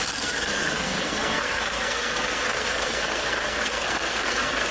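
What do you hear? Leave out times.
A heavy truck's diesel engine idling steadily.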